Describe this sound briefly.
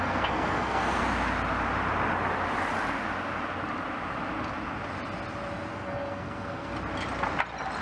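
Road traffic passing steadily, cars swelling and fading one after another, with a few sharp knocks from a hammer breaking brickwork off a demolition wall.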